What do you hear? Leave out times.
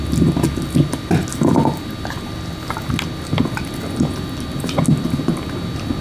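Mixed-breed dog gnawing an orange ridged dental chew bone: irregular clicks and crunches of teeth on the chew, coming in clusters with short pauses between.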